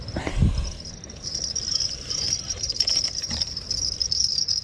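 A small bite bell on a fishing rod jingling continuously in a fast, high-pitched shimmer as the line tugs the rod tip, then stopping suddenly near the end. There is a soft thump about half a second in.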